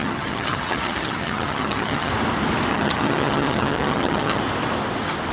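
Sea surf washing up the beach: a steady rush of foaming water that swells a little in the middle.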